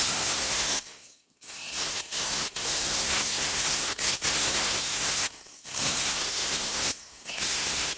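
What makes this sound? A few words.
angle grinder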